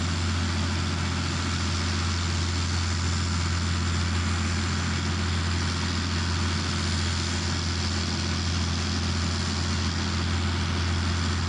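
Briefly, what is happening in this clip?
International Harvester Farmall 1066 tractor's six-cylinder diesel engine running steadily while mowing, a low even drone that grows slightly louder as the tractor comes closer.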